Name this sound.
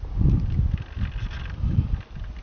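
wind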